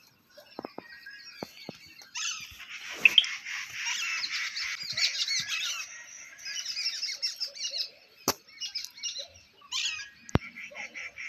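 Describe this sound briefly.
Wild birds calling at dawn in a forest, with several calls overlapping and long runs of rapid, evenly repeated notes.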